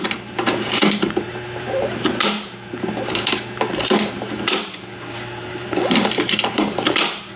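IHC F-4 magneto turned over slowly by hand on a spark test bench, its sparks snapping across the gap electrodes: about nine sharp snaps, irregularly spaced roughly a second apart, over a faint low hum. The snaps show the restored magneto is making a good spark.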